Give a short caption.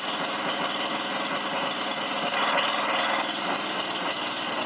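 Kohler 16 HP single-cylinder engine on a Roper T-20 garden tractor running steadily.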